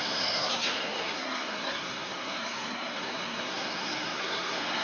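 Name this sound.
traffic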